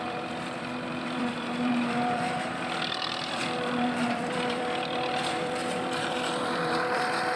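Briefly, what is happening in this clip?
Claas Jaguar forage harvester and a tractor running together while chopping maize for silage.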